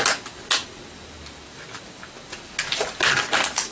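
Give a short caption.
Light clicks and taps of pens and drawing tools being handled on a desk. They come in three irregular clusters.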